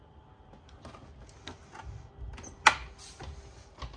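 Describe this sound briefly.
Sharp plastic clicks and knocks from a train seat's fold-down tray table being handled.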